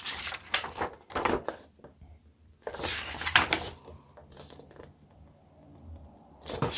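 Paper pages of a booklet being handled and flipped through, rustling in several short bursts, the longest about two and a half seconds in and again near the end.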